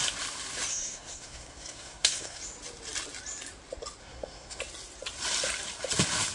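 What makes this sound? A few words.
rustling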